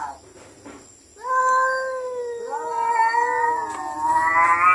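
Cats yowling at each other in a territorial standoff, the warning cries of a cat fight. Long, drawn-out, wavering yowls: one trails off at the start, and after a brief pause more follow from about one and a half seconds in, the last rising near the end.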